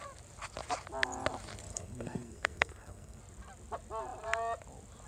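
Canada geese honking faintly from a flock in flight, scattered single honks and short runs of calls, the clearest about one and four seconds in.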